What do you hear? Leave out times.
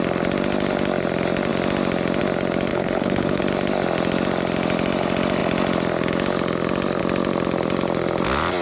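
Homelite XL two-stroke chainsaw idling steadily.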